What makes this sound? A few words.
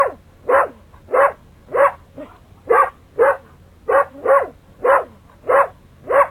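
dog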